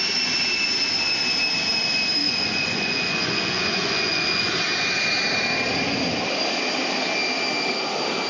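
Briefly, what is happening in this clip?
Canadair CT-133 Silver Star (T-33) jet trainer taxiing.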